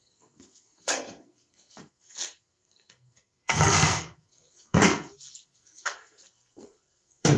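Plastic-sheathed electrical cable being pushed and pulled along basement joists and ductwork: a series of short scraping and rubbing sounds, about six of them, the longest and loudest about halfway through.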